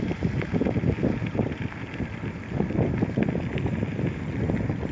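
Wind buffeting the microphone of a camera carried along at riding speed: a loud, irregular low rumble with no steady pitch.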